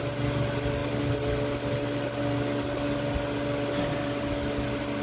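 Steady machine hum with a few constant tones, like a fan or other running appliance.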